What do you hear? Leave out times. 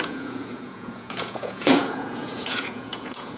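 Thin laser-cut wooden kit parts being popped out of their sheet and handled: a few sharp clicks and light wooden clatter.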